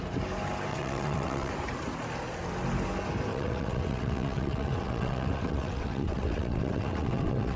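Boat engine running steadily underway, with wind buffeting the microphone; the wind gusts grow louder in the second half.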